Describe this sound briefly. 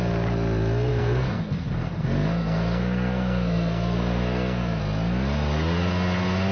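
Snowmobile engine running under way, heard from on board.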